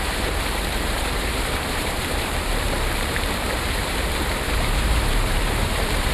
At the roadside, Traffic Sound, Fishpond, waterwheel sound
Sony PCM D50+ Soundman OKM II